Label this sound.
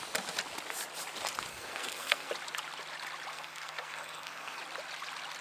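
lift net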